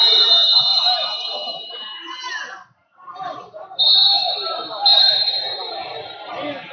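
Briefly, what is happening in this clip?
Wrestling tournament hall with a din of voices from coaches and spectators.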